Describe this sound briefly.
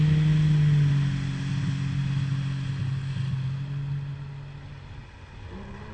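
Yamaha GP1200R jet ski's two-stroke engine running on the water, with a hiss of spray.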